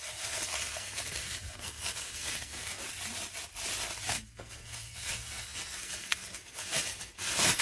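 Packaging crinkling and rustling as a coffee mug is unwrapped and handled, in uneven bursts, loudest just before the end.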